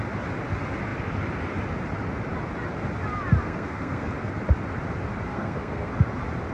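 Fast-flowing floodwater surging along a street: a steady rush of water, with three dull low thumps in the second half.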